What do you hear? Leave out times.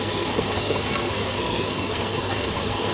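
Steady trickling and bubbling water from an air-driven airlift pond filter, with faint scattered ticks over a low steady hum.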